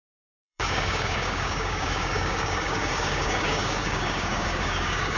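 Fire truck's engine running steadily with a constant low hum, cutting in abruptly about half a second in after silence.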